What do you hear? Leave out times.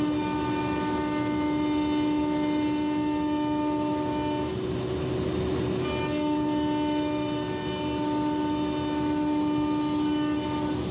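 CNC router milling a wooden block with an end mill.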